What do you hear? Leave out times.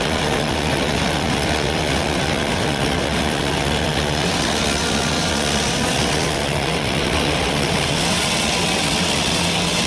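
Log loader's engine running steadily at a constant speed.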